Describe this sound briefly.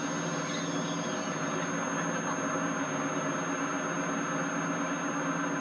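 English Electric Class 55 Deltic diesel locomotive, with its twin Napier Deltic two-stroke engines, running steadily as it hauls its train away, a droning engine note. A constant thin high whine runs under it throughout.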